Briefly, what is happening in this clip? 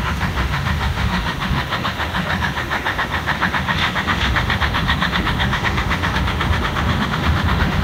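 Narrow-gauge steam locomotive working towards the listener, its exhaust beating in a quick, even chuff that grows gradually louder as it approaches.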